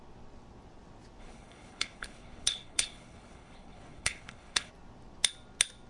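Bicycle handlebar thumb shifter being clicked over and over: about a dozen sharp, irregular clicks, some with a brief metallic ring.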